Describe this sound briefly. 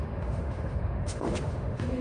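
Tennis rally on a hard court.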